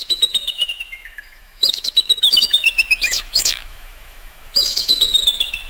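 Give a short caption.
Bald eagle calling: after one short high note, four bouts of rapid, high piping chatter, each run of notes falling in pitch.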